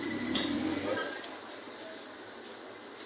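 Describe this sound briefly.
Market-street background.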